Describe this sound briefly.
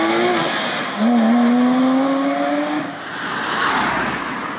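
Ferrari F430 Spider's V8 accelerating hard away from a standstill.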